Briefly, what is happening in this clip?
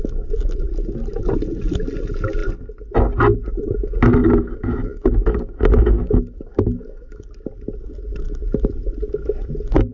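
Underwater sound picked up through an action camera's waterproof housing: a dense, muffled low rumble of moving water, with scattered sharp clicks and knocks and a faint steady hum in the background.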